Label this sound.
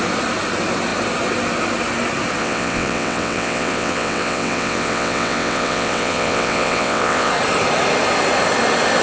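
hair dryer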